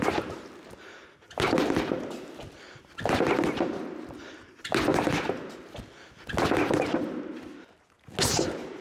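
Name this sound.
punching pad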